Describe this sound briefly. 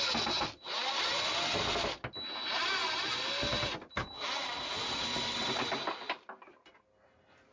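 Cordless impact driver backing out four screws from a plastic vent-fan cover.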